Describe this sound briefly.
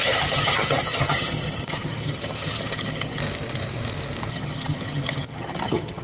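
Wooden spoon stirring sautéed onion and tomato in a steel pot, with scattered clinks.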